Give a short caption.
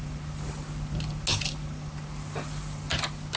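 Computer keyboard keystrokes, about five scattered key presses, each a quick double click, as AT commands are typed to a serial modem. A steady low hum runs underneath.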